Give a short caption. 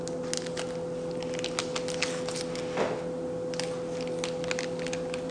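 Scissors snipping and a packet of powdered baking mix crinkling and rustling as it is being cut open, in irregular clicks and crackles over a steady hum.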